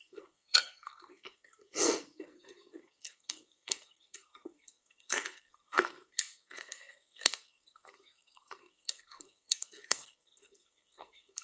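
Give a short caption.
A person chewing food close to the microphone.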